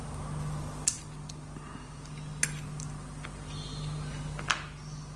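Three sharp small clicks, with a few fainter ticks, as the piston, connecting rod and steel gudgeon pin of a 1.9 cc model diesel engine are handled and pulled apart by hand. A steady low hum runs underneath.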